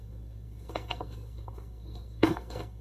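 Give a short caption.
Plastic clicks and knocks from a Fluval 407 canister filter as the locking clips on both sides are released and the motor head is worked loose and lifted off the canister. A scattering of short clicks.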